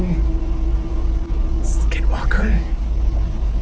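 A faint, whispery voice calling from another room, "hey, come here… come here, I told you, come here", over a steady low hum. The man recording takes the voice for his own.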